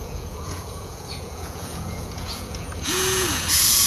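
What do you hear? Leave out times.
Huina 1593 RC excavator's electric motors and gear drives whirring and clicking as the boom and bucket move.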